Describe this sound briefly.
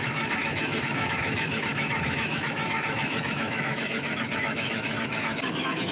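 Manual lathe's carbide tool bit cutting across the hub face of a large spoked cast gear blank: a steady, dense scraping rasp of the cut with the lathe running.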